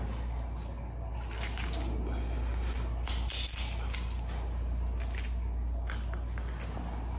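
A knife cutting through a large bluefin tuna's loin, making short scraping, crunching strokes, loudest in a cluster about halfway through. A steady low hum runs underneath.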